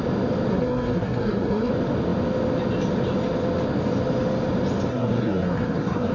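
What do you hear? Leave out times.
Cabin noise inside a Scania Citywide CN280UB CNG city bus on the move: a steady hum of the gas engine and road noise.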